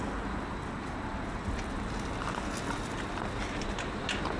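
Steady low outdoor rumble, with scattered light clicks and taps from about halfway in that come more often near the end.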